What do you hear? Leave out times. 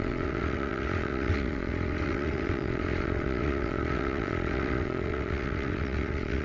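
Stomp pit bike's new 125cc Lifan single-cylinder four-stroke engine, being run in, running steadily while riding.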